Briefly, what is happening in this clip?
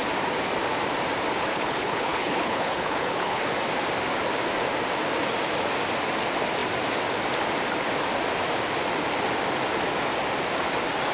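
River water rushing steadily over a rocky stretch of shallow rapids.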